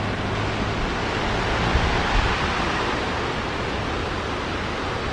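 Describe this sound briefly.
Steady wind on the microphone over the continuous wash of sea surf on a rocky shore.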